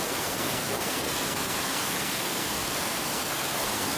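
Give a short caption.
Grey Mare's Tail waterfall.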